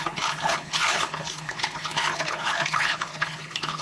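A spoon stirring sugar syrup in a pot, scraping over the grains of undissolved sugar on the bottom in an irregular run of strokes; the grains can still be heard, so the sugar is not yet fully dissolved. A steady low hum runs underneath.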